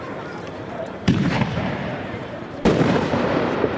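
Two sharp, loud firework bangs about a second and a half apart, each with a short echo after it.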